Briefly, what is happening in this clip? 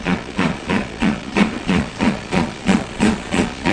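Steam locomotive GWR 7828 Norton Manor, a two-cylinder Manor-class 4-6-0, working steam as it approaches, with a steady rhythm of chuffing exhaust beats and hissing steam. The beats grow steadily louder as it nears.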